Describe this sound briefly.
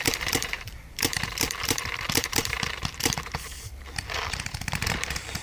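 Paintball markers firing.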